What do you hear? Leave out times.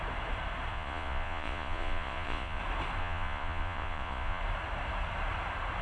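Passenger train running at speed: a steady rumble and rush of wheels on the rails, even throughout, without distinct rail-joint clicks.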